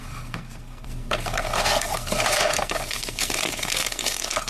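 Light knocks and rustles, then from about a second in a thin clear plastic bag crinkling steadily as hands handle it, with toy lightsabers inside.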